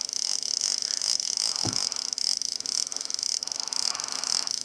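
Spinning fishing reel being cranked steadily, a fast, fine clicking hum as the line is wound in against a hooked fish.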